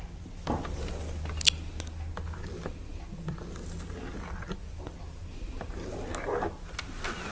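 Plastic stylus scratching and tapping on a magnetic drawing board as circles and lines are drawn, in short irregular strokes.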